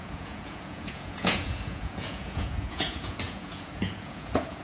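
A cardboard box being torn open by hand: about five short cracking, tearing sounds, the sharpest about one and a half seconds in.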